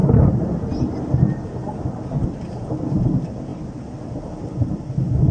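Thunder rolling as a low rumble, loudest right at the start, dying down, then swelling again about five seconds in, with rain underneath.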